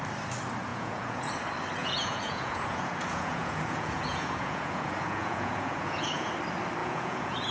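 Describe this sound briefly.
Dog sounds over a steady outdoor background, with birds chirping now and then.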